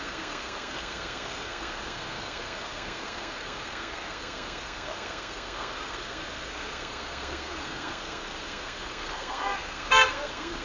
Utena, Lithuania, heavy rain
Hiding in a bus station from heavy rain...And, strangely, there's conversation in english...
Utenos rajono savivaldybė, Utenos apskritis, Lietuva